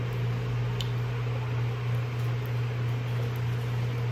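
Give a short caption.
Steady low hum of room tone.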